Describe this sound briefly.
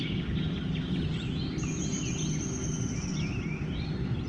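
Birds chirping and calling over and over.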